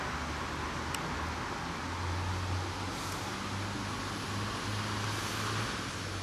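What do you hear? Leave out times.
Jet airliner engines heard from the ground as it climbs overhead.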